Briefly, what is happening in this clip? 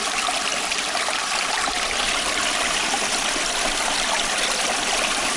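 Small stream flowing, a steady, even rush of running water.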